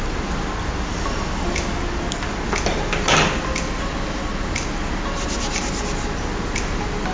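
A plastic gumpaste modelling tool set down on a plastic cutting mat with one sharp tap about three seconds in, amid faint handling clicks over a steady low room hum.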